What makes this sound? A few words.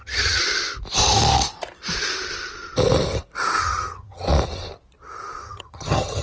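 snoring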